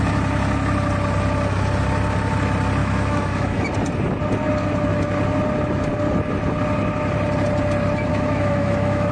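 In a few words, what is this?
tractor engine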